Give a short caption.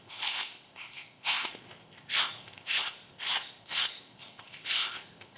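A chef's knife cutting through a butternut squash on a wooden cutting board, with scrapes and a few sharp knocks of the blade.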